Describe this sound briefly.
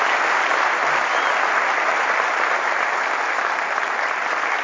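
Large audience applauding.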